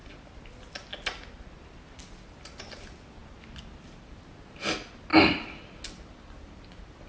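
Sipping an iced blended coffee drink through a straw from a plastic cup: scattered faint clicks of long nails and hands on the cup, and two short breathy sounds a little past halfway through, the second the loudest.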